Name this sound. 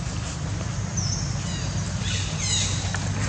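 animal calls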